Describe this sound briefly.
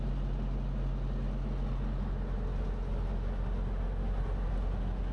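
Diesel engine idling steadily with an even, deep hum.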